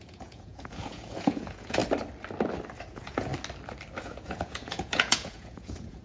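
Cardboard and plastic packaging crinkling and rustling in irregular crackles and small clicks as cardboard inserts are ripped out of a toy box.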